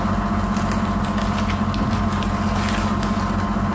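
Masking tape being peeled off freshly painted car bodywork, a faint, irregular crackle and ticking over a steady low hum.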